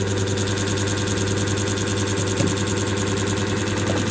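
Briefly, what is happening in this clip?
Steady machine hum with a constant high hiss over it, unchanging throughout.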